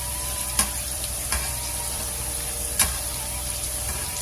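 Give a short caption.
Sweet potato chip pieces deep-frying in hot oil in a wok, with a steady sizzle.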